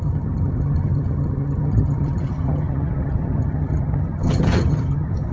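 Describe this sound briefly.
Road and engine noise inside a moving car's cabin: a steady low rumble.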